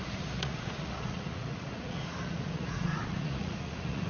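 Steady low background hum and rumble from outdoor machinery or traffic, with a single faint click about half a second in.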